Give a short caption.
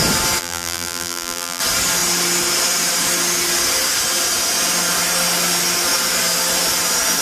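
Horizontal band sawmill running, its band blade cutting lengthwise through a log with a steady hissing whine over the hum of the drive.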